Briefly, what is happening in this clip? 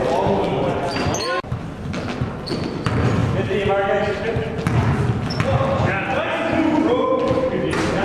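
Live basketball play in a large, echoing gym: the ball bouncing on the hardwood, brief high sneaker squeaks, and players' voices calling out on court.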